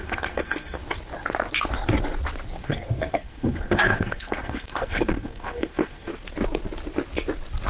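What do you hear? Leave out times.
Close-up sound of someone chewing dry Turkestan clay chunks with wet clay paste: irregular crunches, sharp crackling clicks and wet mouth sounds, with a few louder crunches scattered through.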